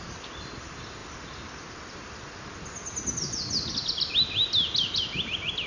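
A songbird sings one fast phrase of many short notes that steps down in pitch from high to lower as it goes, over a steady background rustle. The sound cuts off abruptly just before the end.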